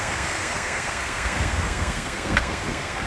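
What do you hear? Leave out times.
Steady rushing roar of the Seljalandsfoss waterfall, with wind buffeting the microphone in low rumbles.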